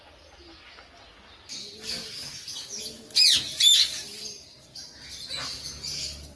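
Birds calling: soft low cooing from a dove, starting about one and a half seconds in, and two loud, sharp calls just before and just after three and a half seconds in.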